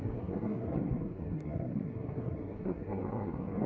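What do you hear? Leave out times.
Wind buffeting the microphone on a moving motorbike, with the bike's engine running steadily underneath.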